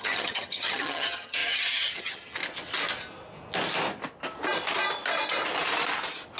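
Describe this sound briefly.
Lengths of extruded 6063 aluminum scrap clanking and rattling against each other as they are shifted by hand, in irregular bursts of clatter with short pauses between.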